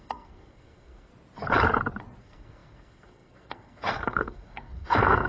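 Ferro rod scraped hard with a striker to throw sparks: a series of rasping scrapes, each about half a second long, one to two seconds apart.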